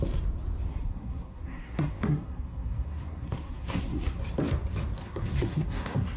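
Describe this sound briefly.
Irregular clicks, taps and scrapes of a hand tool working at the frame of a uPVC glazed door, with a few sharper knocks among them.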